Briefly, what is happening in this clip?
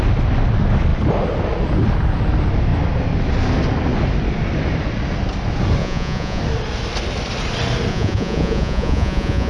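Aprilia RX motorbike's engine running at a steady cruise under heavy wind noise on the microphone.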